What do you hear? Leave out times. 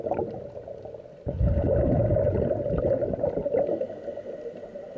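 A scuba regulator's breathing heard underwater through the camera housing.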